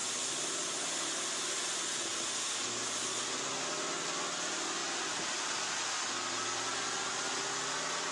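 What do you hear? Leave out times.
2011 Ford Mustang GT's 5.0-liter V8 running loud and steady on a chassis dyno. Its pitch climbs slowly as the revs rise through a long pull.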